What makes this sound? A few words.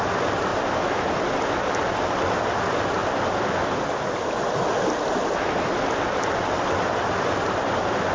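creek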